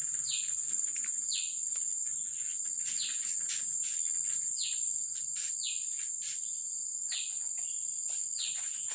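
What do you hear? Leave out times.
A steady, high-pitched insect drone.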